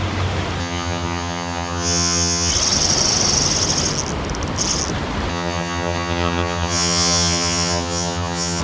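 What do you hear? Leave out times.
Sea surf washing against the shore in a steady rush.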